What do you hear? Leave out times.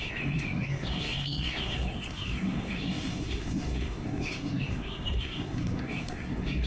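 Small birds chirping on and off over a steady low rumble, with a few faint clicks.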